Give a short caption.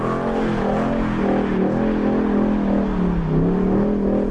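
Lifted Ram pickup's Hemi V8 revving hard and loud while it spins donuts in snow, its pitch climbing and dropping over and over with the throttle.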